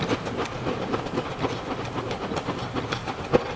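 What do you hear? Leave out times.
Close-miked crunching of ice being chewed: a dense run of crackles and crunches, with a few sharper cracks now and then.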